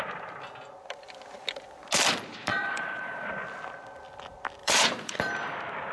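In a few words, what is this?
rifle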